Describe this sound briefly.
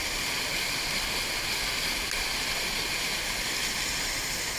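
Steady rushing of whitewater pouring through an artificial course's chute and standing wave.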